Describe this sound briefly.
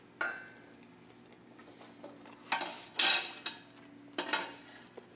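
Eating at a table: a handful of short clicks and taps from chopsticks and dishware with chewing between them.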